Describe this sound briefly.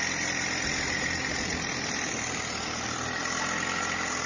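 Several farm tractors' diesel engines running together under load as they tow a loaded trolley through deep mud, a steady running note that shifts a little in pitch as they pull.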